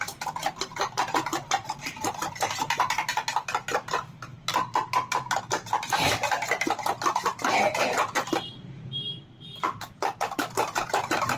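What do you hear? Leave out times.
Steel spoon beating a raw egg in a stainless steel tumbler, clinking rapidly and steadily against the metal sides.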